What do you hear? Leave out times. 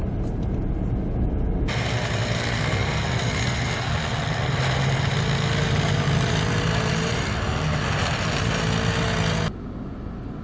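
Car stuck in deep snow revving.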